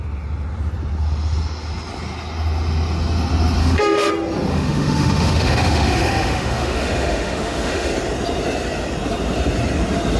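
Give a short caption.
Long Island Rail Road push-pull train of bilevel coaches approaching.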